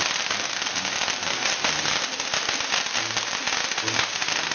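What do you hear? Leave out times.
Castillo firework tower burning: its spinning wheels and fountains of sparks give a steady, dense hissing crackle of countless small pops.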